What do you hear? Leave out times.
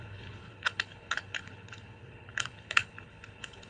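Flat plastic strips being woven by hand: irregular sharp clicks and crinkles as the strips are bent, tucked and pulled through the weave, over a faint steady hum.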